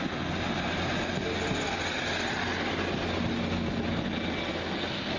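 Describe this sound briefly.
Class 150 Sprinter diesel multiple unit running and pulling away from the platform.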